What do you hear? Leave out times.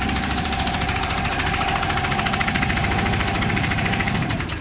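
Computerized multi-needle chain-stitch mattress quilting machine stitching at speed (1200 rpm): a fast, even mechanical clatter from its needle bars with a steady whine.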